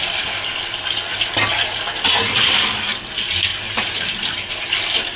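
Tap water running into a metal kitchen sink as a pot is rinsed, with a few sharp knocks of the metal pot against the sink, the loudest about one and a half seconds in.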